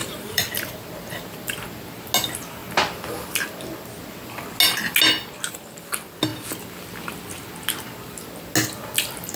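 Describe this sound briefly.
Close-miked chewing and mouth sounds of someone eating pasta with meatballs in tomato sauce, with a knife and fork clicking and scraping on the plate now and then in short sharp clinks.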